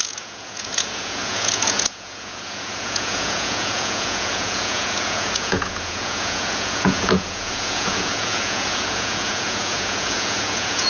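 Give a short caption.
Scissors cutting through a small crab's shell and legs: several short, sharp snips in small clusters over a steady background hiss.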